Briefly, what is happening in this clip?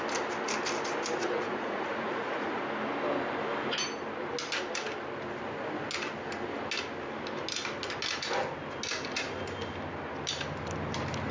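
Scattered metallic clicks and clinks of hand tools and bicycle parts as a mountain bike's rear derailleur is fitted and adjusted.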